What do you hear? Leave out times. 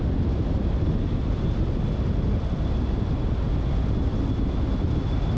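A car driving, with steady tyre and wind noise and a faint high, steady whine over it.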